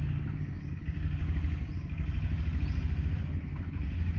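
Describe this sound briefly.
An engine running steadily with a low rumble.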